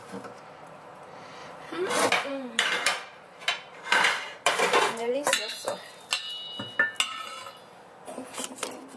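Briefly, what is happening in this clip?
A metal spoon scraping and knocking against a stainless-steel pan as cooked cassava dough is scraped out of it: a rapid, uneven run of clinks, taps and scrapes, some of the scrapes squeaking with a sliding pitch.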